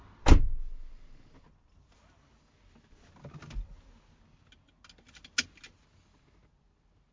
Sound effects > Vehicles
Jeep-4xe-Highway-Binaural-F2025
Door open & close, click of the seatbelt, car starting, door locks, car drives on highway. Recorded with a binaural microphone and a Zoom H6.
jeep, starting, highway, door, hybrid, driving